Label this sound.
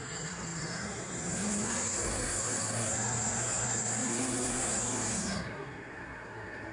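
RC plane motor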